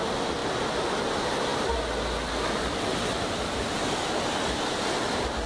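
Heavy rain and floodwater rushing across a flooded street, a steady wash of water noise, with cars driving through the water and throwing up spray.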